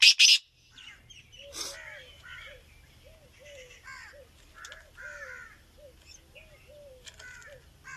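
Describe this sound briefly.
Caged francolin (teetar) calling.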